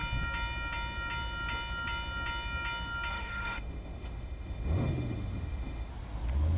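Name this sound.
train horn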